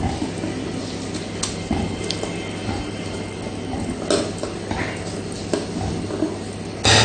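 Fingers working a soft, oily yeast dough of flour and milk in a bowl: quiet squishing and rustling with a few faint ticks over a steady low hum. A thump about six and a half seconds in is the loudest sound.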